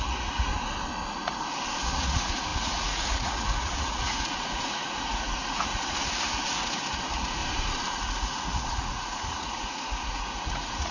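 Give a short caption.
Buttered toast frying in a pan over a gas stove flame turned low.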